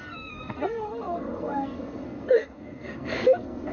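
A young child whimpering and crying softly after a fall, in high, wavering sobs that trail off after about two seconds. A short knock and a brief noisy burst follow near the end.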